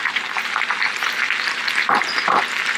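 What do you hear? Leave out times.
Sliced potatoes sizzling in oil in a cast-iron skillet and a nonstick pan: a steady sizzle dotted with many small crackles and pops.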